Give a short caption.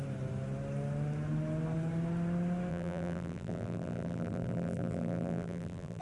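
Mk2 Vauxhall Astra rally car's four-cylinder engine accelerating hard away.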